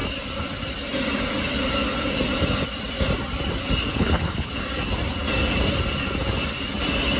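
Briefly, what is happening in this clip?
Freight wagons of a long steel train rolling past at close range: a continuous rumble of wheels on rail with a steady high-pitched wheel squeal over it and occasional clacks from the wheels.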